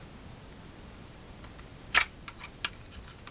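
Flat-blade screwdriver tip prying at a wire retaining clip on a cordless screwdriver's plastic housing: a few light clicks and scrapes, the loudest a sharp click about two seconds in, another about half a second later.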